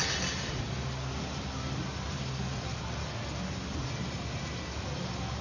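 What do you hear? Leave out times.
Air rowing machine's fan flywheel whirring steadily as it is rowed.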